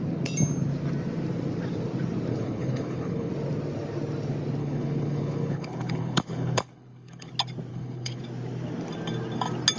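A machine running with a steady hum, then an abrupt drop to a quieter background with scattered light metallic clinks, like tools or metal parts being handled.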